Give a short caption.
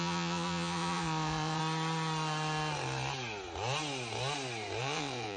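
Husqvarna two-stroke chainsaw cutting into a wooden log, its engine pitch swinging up and down as the throttle is worked and the bar goes in and out of the wood.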